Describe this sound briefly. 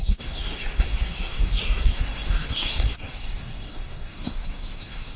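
Woodland birds singing: several high, rapid trills and repeated chirps, with a few lower whistled notes, over low thuds and rumble from walking with the camera.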